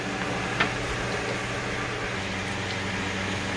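Steady low hum with a faint hiss, and a soft click about a second in.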